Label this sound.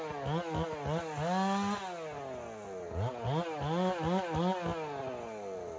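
chainsaw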